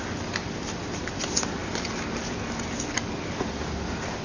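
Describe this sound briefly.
A deck of oracle cards being shuffled by hand: faint, irregular swishes and soft clicks as the cards slide and tap against one another.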